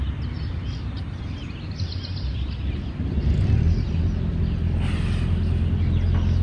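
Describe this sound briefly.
Outdoor ambience.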